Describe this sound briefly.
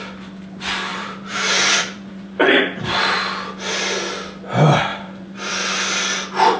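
A man's heavy breathing under a 225-pound barbell bench press: short, sharp breaths as he braces.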